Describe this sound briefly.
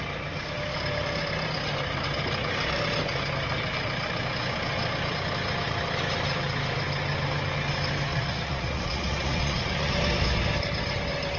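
JCB 3DX Eco Xpert backhoe loader's diesel engine running, with a whine that rises and falls in pitch.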